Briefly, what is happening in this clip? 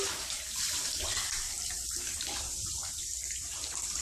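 Cola-filled bath water sloshing and splashing as feet and hands move in the tub.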